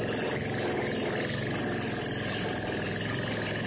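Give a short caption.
Yerf-Dog go-kart's small engine running steadily as the kart is driven slowly out of a garage onto a driveway.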